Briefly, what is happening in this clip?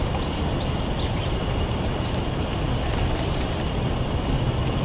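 Sparrows pecking at birdseed and peanuts on a wooden picnic table: scattered light clicks and taps.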